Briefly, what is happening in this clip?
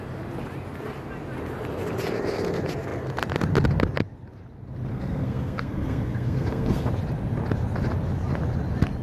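Outdoor parking-lot ambience from a handheld phone on the move: a steady low traffic and wind rumble.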